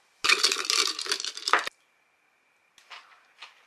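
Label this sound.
chip bag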